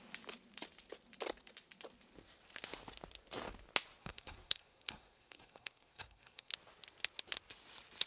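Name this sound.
campfire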